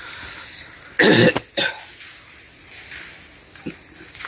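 A person coughs once sharply about a second in, then gives a shorter, weaker cough; otherwise quiet.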